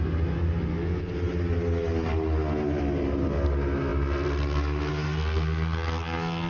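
Superbike racing motorcycles running at high revs around the circuit, their engine pitch rising and falling as the bikes go by. The sound cuts off abruptly near the end.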